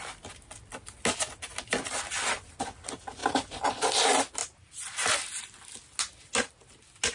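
Packaging being torn and pulled off a graded comic book slab: intermittent soft tearing and rustling, with a few sharp clicks in the last two seconds.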